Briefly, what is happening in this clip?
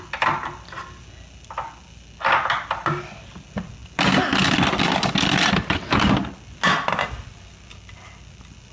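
Irregular knocks and taps of a plastic toy tool on a wooden table.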